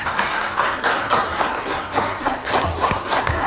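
Audience applauding, a dense patter of many hands clapping at once.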